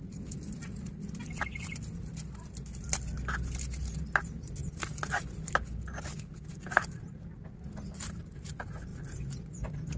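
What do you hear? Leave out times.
Irregular light metallic clicks and ticks of bonsai training wire and a small metal tool being worked loose by hand from a tree trunk, over a steady low hum.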